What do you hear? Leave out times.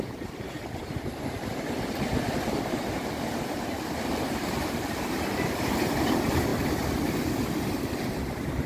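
Rough sea surf breaking against a rocky shore, with gusty wind buffeting the microphone as a steady uneven rumble.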